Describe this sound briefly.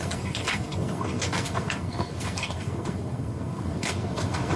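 Aluminium foil tape crinkling as it is pressed and smoothed down by hand onto the sheet-metal edge of an RV air-conditioner ceiling opening: a scattering of faint, sharp crackles and clicks.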